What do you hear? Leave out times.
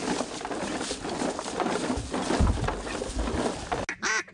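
Crunching footsteps on dry leaf litter and the rustle and rattle of gear and decoy bags as hunters walk.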